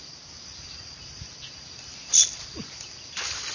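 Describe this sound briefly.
Water splashing among swamp grass as a fish breaks the surface.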